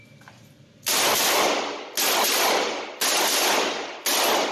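Four revolver shots fired about a second apart, each ringing out in the echo of an indoor range.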